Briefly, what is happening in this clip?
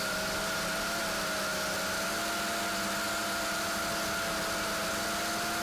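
Ares Shadow 240 drone's motors and propellers buzzing steadily and loudly through its onboard camera's microphone, with a whine whose pitch drifts slowly up and down as the throttle changes.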